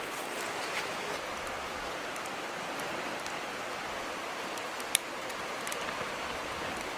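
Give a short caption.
Steady rush of flowing river water with an occasional sharp pop from the wood fire.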